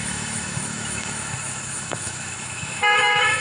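A vehicle horn toots once, briefly, about two and a half seconds in, as a steady flat tone over a continuous outdoor background. Two faint sharp clicks come before it.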